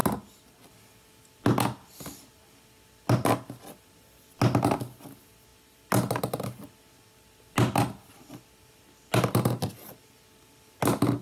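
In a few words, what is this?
highlighter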